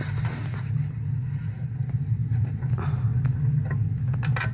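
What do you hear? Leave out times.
Metal clicks and rattles from a new aquastat and its sensor being fitted into a boiler's brass immersion well by hand.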